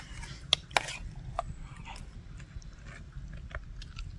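A few sharp, scattered clicks and light clinks of utensils as food is dished out, over a faint low steady rumble.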